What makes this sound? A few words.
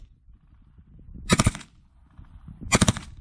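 submachine gun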